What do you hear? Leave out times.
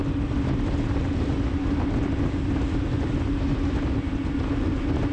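Speedboat engine running steadily at speed, a constant drone, over the rushing of wind and wake spray.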